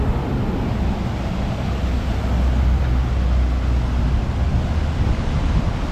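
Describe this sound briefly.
Wind buffeting the microphone in heavy low gusts over the steady rush of a mountain stream's waterfalls.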